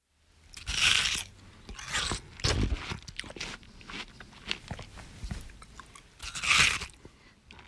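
A person biting and chewing watermelon. Loud crunching bites come about a second in, twice more around two to three seconds, and again near seven seconds, with smaller wet chewing clicks in between.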